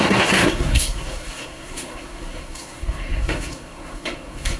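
Fingers pinching and stretching the rubber neck of a large latex balloon while trying to tie it off: short rubbing and snapping sounds, loudest in the first second, then fainter scattered rubs and clicks.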